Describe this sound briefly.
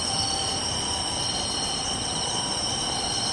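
Night insects trilling steadily in a faint, high-pitched chorus.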